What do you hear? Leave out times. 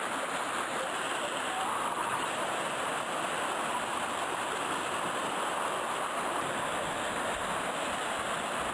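Surf washing against a rocky shore: a steady, loud rush of water.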